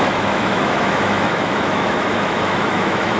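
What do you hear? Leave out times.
Steady running noise of a KiHa 40 diesel railcar standing at the platform with its engine idling.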